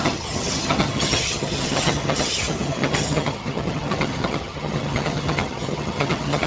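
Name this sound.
freight train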